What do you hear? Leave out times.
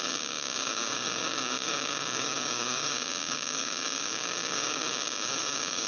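MIG welding arc running on steel as the replacement cutting teeth are welded onto a tractor auger.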